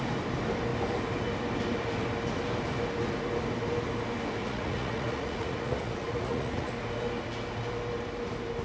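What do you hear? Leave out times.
A GB Railfreight freight train of covered coal hopper wagons rolling steadily past, a continuous rumble of wheels on rail with a steady tone running under it and a few sharp knocks.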